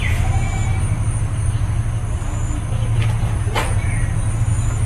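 Outdoor ambience among banana plants: a steady low hum underneath, thin high insect tones that come and go, and brief bird chirps at the start and again about four seconds in. One sharp snap sounds just before four seconds, while the plant is being pulled at by hand.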